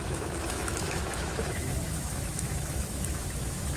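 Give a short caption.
Potato wedges deep-frying in hot oil in an iron kadhai: a steady sizzle with scattered small crackles and pops.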